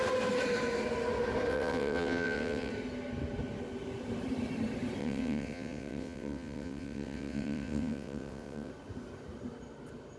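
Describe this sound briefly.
ČD class 471 CityElefant double-deck electric multiple unit passing close along the platform, its motor whine sliding down in pitch as it goes by over the rolling wheel noise.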